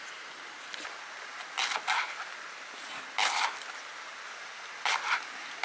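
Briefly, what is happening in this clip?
Kitchen knife slicing a red onion on a plastic cutting board: sharp, irregular knocks of the blade striking the board, often in quick runs of a few cuts with short pauses between.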